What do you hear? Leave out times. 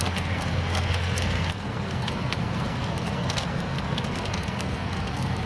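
Steady rain with a crackling patter of drops and a low rumble underneath.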